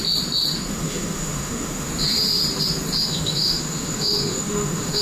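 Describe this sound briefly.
Forest insects calling.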